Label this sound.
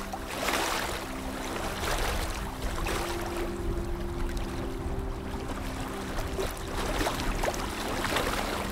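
water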